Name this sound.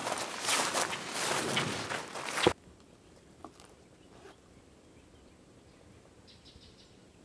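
rain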